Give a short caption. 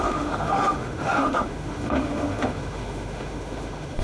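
Metal spoon stirring and scraping minced meat in a steel pot, in irregular strokes with one sharp clink, over a faint sizzle as the cooking water boils off.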